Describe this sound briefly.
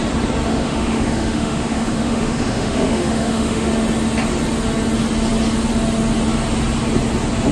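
1998 OM TMS 25x50N NC vertical lathe powered up and humming steadily.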